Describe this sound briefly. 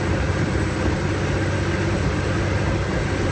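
Engines of a high-speed passenger ferry running steadily underway: a loud, even drone with a low hum and a faint high whine over it.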